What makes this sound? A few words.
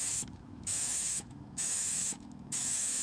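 spray gun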